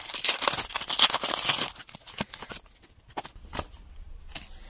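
Pokémon TCG booster pack's foil wrapper being torn open and crinkled for about two seconds, followed by a few faint scattered ticks and rustles.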